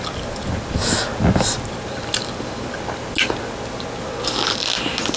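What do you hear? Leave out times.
Close-miked chewing as a man eats mouthfuls of rice and side dishes by hand.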